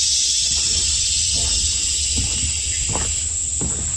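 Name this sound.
insects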